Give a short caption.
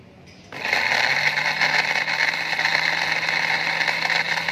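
Small personal blender motor running at a steady pitch, grinding chilies and other spice ingredients with a little water into a smooth spice paste.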